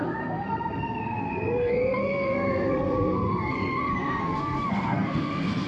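Many roller coaster riders screaming and whooping together, long rising and falling yells overlapping, over the steady rushing rumble of the coaster train running on its track.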